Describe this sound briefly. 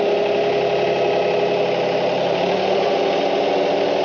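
Branson 2515h compact tractor's three-cylinder diesel engine running steadily, its pitch rising and falling several times as the front loader and its tooth-bar bucket are worked against a bush.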